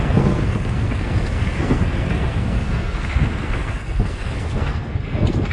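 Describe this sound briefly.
Wind buffeting a helmet-mounted GoPro on a fast mountain-bike descent, mixed with plus-size knobby tyres rumbling over dirt singletrack and the bike knocking and rattling over bumps.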